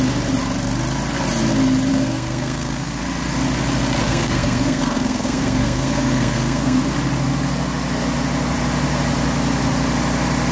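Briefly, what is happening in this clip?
Tracked stump grinder running under load, its engine working steadily while the cutter wheel grinds through maple roots and soil. The engine note shifts several times as the load changes.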